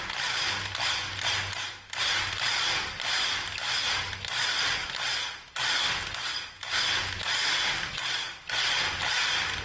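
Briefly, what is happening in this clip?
Electric drill slowly boring through steel bed rail angle iron at low speed to keep the metal cool. The rough cutting noise is broken by frequent short pauses.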